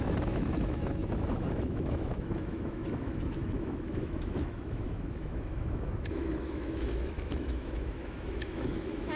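Wind rushing over the microphone of a camera on a moving road bike, mixed with the steady rumble of road and passing car traffic. Near the end a brief, wavering high-pitched tone sounds over it.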